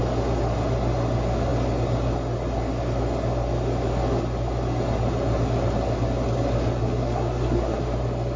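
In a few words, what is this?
dishwasher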